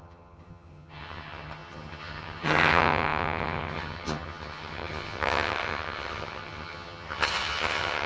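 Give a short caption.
Ice hockey practice on a rink: skate blades scraping the ice and sticks and pucks clacking in sharp knocks, with voices calling in the background.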